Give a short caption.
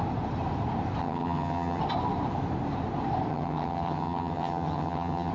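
HO-scale model freight train rolling past: a steady rumble of hopper-car wheels running on the track, with a few small clicks along the way.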